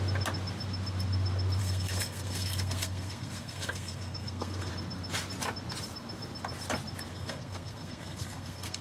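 Scattered small clicks and scrapes from gloved hands working plastic duckbill clips off the fuel-line fittings of a Ford fuel filter. A low steady hum fades out about three and a half seconds in.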